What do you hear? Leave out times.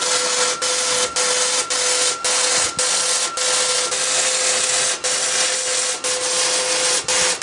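MIG welding arc crackling and sizzling as a bead is run along the steel end cap of a smoker.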